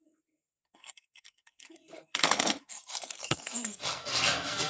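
Metal padlocks and keys being handled and picked up off a hard tiled floor: small clicks from about a second in, then louder clinking and scraping handling noise, with a sharp knock about three and a half seconds in.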